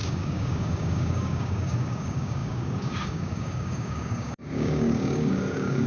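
Steady outdoor rumble of background traffic. It cuts out briefly about four and a half seconds in, then comes back with an engine-like hum.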